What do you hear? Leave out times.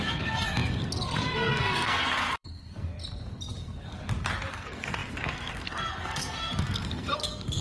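Basketball being dribbled on a hardwood gym floor during a game, with players' and spectators' voices calling out.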